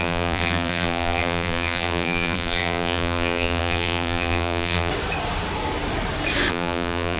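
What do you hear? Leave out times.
Red onions being sliced by hand with a knife.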